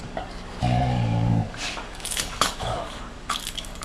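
Doberman and Belgian Malinois play-fighting: a short, low dog growl about a second in, then scuffling with collar tags jingling in quick clicks.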